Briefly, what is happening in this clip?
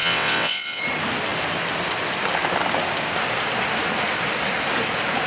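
Steel wrenches clinking with a bright ringing tone.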